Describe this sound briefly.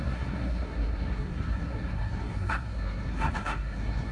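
SHERP all-terrain vehicle's four-cylinder Kubota diesel running steadily while driving, heard from the cab.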